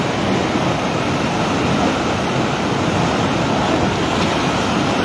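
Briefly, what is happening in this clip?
A swollen, muddy river in flood rushing past the embankment, a steady roar of water with no pauses. The speaker takes the spate for the result of a cloudburst upstream.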